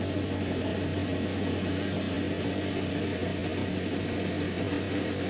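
Kubota DC70 rice combine harvester running steadily as it cuts and threshes ripe rice: a loud, even diesel engine and machinery drone with no change in pace.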